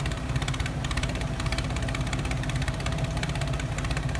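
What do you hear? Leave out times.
Tractor engine idling steadily, a fast, even chugging with no change in speed.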